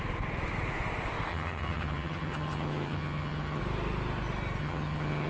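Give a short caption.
Motorcycle engine running steadily with road and wind rumble while riding through city traffic.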